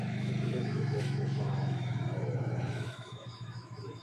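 A steady low engine hum, typical of a vehicle idling close by, with faint voices over it. It drops away about three seconds in. A few short high chirps come near the end.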